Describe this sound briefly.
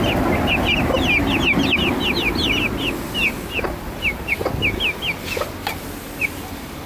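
Month-old Silkie chicks peeping.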